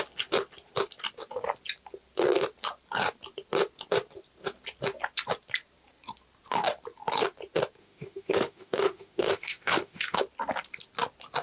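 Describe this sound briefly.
Close-miked eating: wet chewing with many small mouth clicks.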